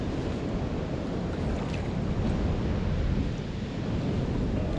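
Wind buffeting the microphone: a dense, steady low rumble.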